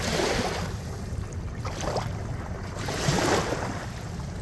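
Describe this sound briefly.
Pumped water pouring and trickling down a small aluminium sluice box over its mats as gravel and sand are scooped into its head.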